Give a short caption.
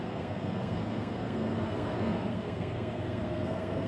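Mercedes-Benz Citaro C2 Hybrid city bus idling at a stop.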